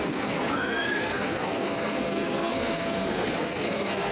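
Trevi Fountain's water cascading into its basin: a steady, even rushing hiss, with faint voices of a crowd beneath it.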